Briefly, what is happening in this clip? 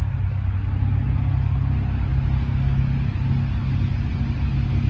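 A low, steady engine rumble.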